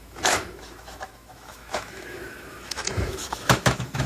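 Plastic end cap of an LED tube light being worked loose and pulled off by hand. There is a scrape about half a second in, then a cluster of sharp plastic clicks and knocks near the end.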